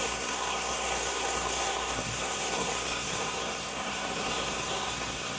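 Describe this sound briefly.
AC TIG welding arc on aluminum, a steady high-pitched buzz with hiss running while the torch lays a bead along a T-joint.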